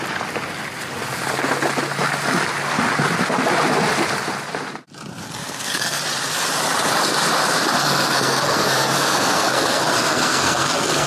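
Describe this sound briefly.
Four-wheel-drive vehicle driving along a muddy, partly frozen trail: a low engine hum under a steady rushing noise from tyres and wind.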